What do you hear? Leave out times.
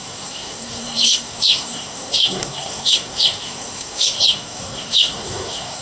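House sparrows chirping.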